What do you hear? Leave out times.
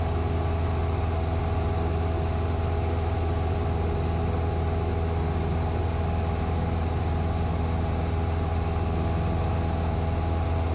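Cessna 172's single piston engine and propeller running steadily at cruise power, a loud, unchanging low hum with steady tones above it, heard from inside the cabin.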